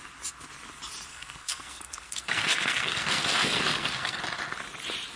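Loud close rustling and crackling of clothing or fabric as a hunter moves right by the microphone, starting about two seconds in and lasting about three seconds, with a few sharp clicks before it.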